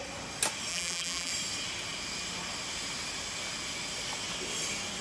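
One sharp metallic click from the latch of a metal electrical control box as its door is opened, over a steady background hiss.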